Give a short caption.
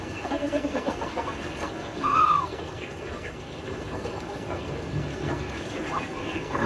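Kampung chickens clucking on and off.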